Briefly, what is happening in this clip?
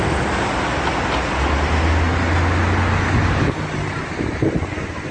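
Steady city street traffic: cars running past with a low engine hum.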